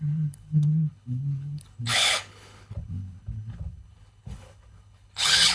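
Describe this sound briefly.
Small cordless screwdriver driving a strap-button screw into a wooden guitar body: a few short bursts of the motor.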